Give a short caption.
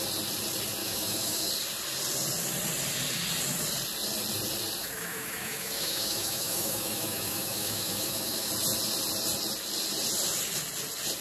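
Water from a hose spray nozzle hitting a window and the housewrap around it.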